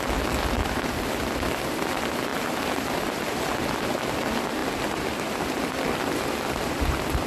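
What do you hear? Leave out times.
Steady rain falling on dense leaves and grass, a continuous hiss with scattered drop ticks.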